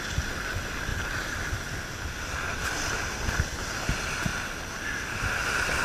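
Skis sliding over groomed snow in a steady hiss, with wind buffeting the microphone in irregular low thumps.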